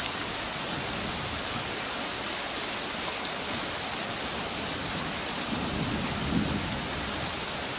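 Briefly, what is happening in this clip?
Steady rain falling in a continuous hiss.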